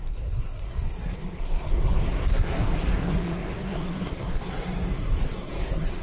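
A small box delivery truck drives past close by and carries on down the street, its engine hum and tyre noise swelling about two seconds in and then staying steady as it pulls ahead, over a low rumble.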